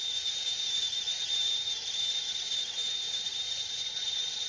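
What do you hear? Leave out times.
Asco self-lighting air-acetylene torch burning on acetylene alone, a steady loud flame hiss with a high whistle held over it, as it heats a 5/8-inch copper elbow for brazing.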